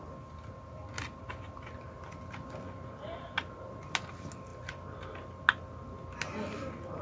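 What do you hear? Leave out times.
Clear plastic disc trays of a multi-disc DVD case being flipped and handled: about ten sharp, separate plastic clicks and taps.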